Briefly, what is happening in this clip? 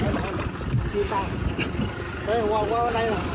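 Steady low rumble and wind noise on a small boat at sea.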